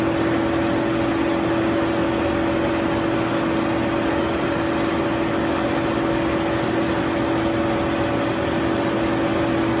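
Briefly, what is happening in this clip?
Steady machine hum: an even fan-like whir with a constant two-note drone that does not change.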